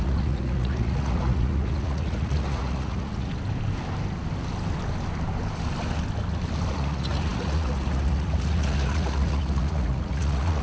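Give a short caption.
Wind buffeting the microphone at the waterside.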